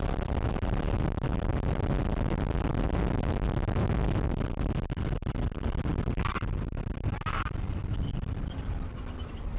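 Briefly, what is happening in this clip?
Can-Am Maverick X3 turbo side-by-side driven hard.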